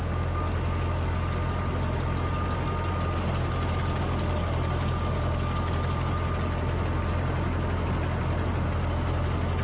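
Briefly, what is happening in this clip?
Tractor and towed air-blast orchard sprayer running steadily while spraying: a constant engine hum under the rushing of the sprayer's fan blowing pesticide mist.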